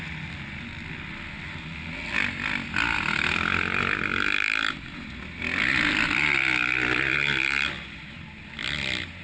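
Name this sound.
dirt bike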